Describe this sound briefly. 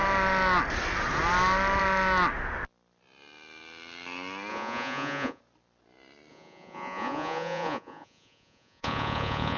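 Cattle mooing.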